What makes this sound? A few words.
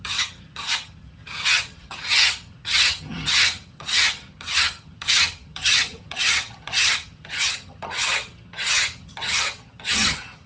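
wood scraper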